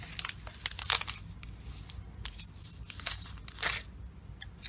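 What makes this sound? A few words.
plastic wrapper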